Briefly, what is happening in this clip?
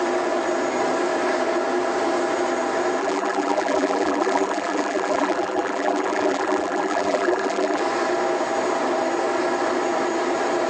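MAN heavy-haulage tractor unit pulling a loaded multi-axle modular trailer at walking pace: a steady engine and machinery drone with a constant hum, unchanging in pitch and level.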